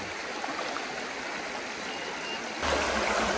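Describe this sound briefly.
Shallow, rocky stream running over stones.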